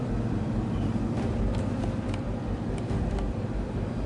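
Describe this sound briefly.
Ball-bearing swivel casters with polyurethane wheels, on a steel engine stand, rolling across a rough concrete floor: a steady low rumble with a few light clicks.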